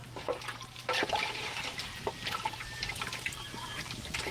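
Duck pieces in broth being stirred with a wooden spoon in an aluminium pot, liquid sloshing, with a few short knocks of the spoon against the pot.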